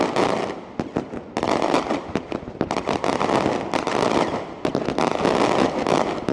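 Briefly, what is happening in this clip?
Daylight fireworks shells bursting in the sky, each breaking into many small reports. Together they make a dense, continuous crackle of bangs.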